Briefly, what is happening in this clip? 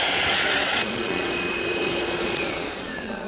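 Vacuum running with its corrugated hose sucking debris out of an aircraft fuselage.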